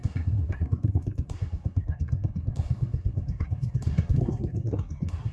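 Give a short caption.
Engine of a motorized outrigger fishing boat running steadily with a fast, even chugging beat, with a few short knocks and clatters over it.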